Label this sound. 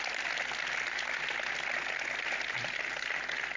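applause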